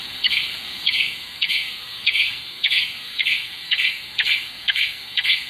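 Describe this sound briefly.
Bat echolocation calls slowed down from ultrasound to audible pitch.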